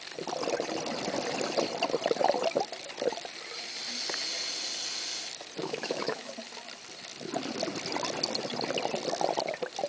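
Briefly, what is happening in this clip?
A scuba diver breathing through a regulator underwater: a short hiss on each inhale.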